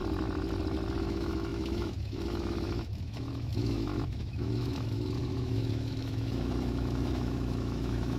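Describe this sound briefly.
Quad bike engine running under way, its pitch wavering with the throttle.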